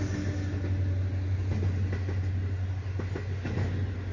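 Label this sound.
freight train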